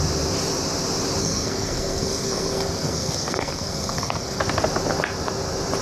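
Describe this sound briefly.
A paper magazine being picked up and opened.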